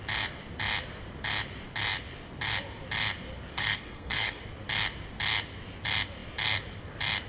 field nearby lake Luodis, Lithuania - the endless corn crake
a lone corn crake (crex crex) marks his territory
Utenos apskritis, Lietuva